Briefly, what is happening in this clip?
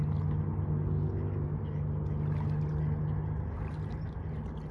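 Mute swans and Canada geese feeding in shallow water, with sharp clicks and dabbling from their bills and a few short falling calls. A steady low hum lies under it.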